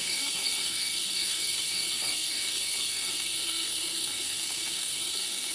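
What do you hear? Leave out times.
Rainforest insect chorus.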